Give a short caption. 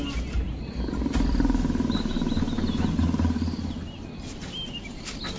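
Cape buffalo bellowing.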